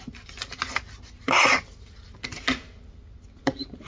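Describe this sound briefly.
Rotary cutter rolling along a ruler, slicing through foundation paper and fabric on a cutting mat in about four short raspy strokes.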